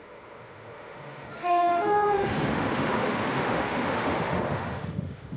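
A passing train sounds a quick two-note horn, then goes by at speed with a loud rushing noise. The noise stops abruptly about five seconds in.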